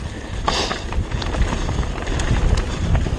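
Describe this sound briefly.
Mountain bike riding over a rough, rocky trail: wind buffeting the microphone, with the bike rattling and knocking over the rocks.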